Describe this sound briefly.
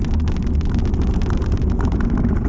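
Mountain bike descending a rough trail: a steady low rush of wind on the microphone and rolling tyres.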